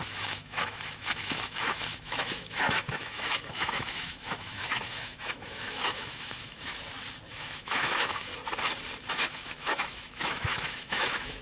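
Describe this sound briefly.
Kitchen scrub sponges (foam blocks with a scouring pad on one side) being squeezed and bent by hand close to the microphone: a dense run of small crackles and rustles that swell with each squeeze.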